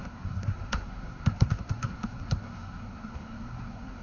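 Typing on a computer keyboard: a run of keystrokes, busiest in the first half and sparser toward the end, over a steady low electrical hum.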